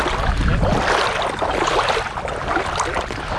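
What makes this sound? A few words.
wading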